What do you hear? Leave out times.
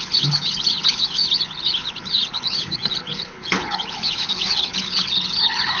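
A trayful of newly hatched chicks peeping continuously, dozens of high-pitched cheeps overlapping.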